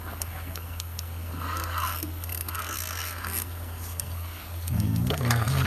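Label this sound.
boat motor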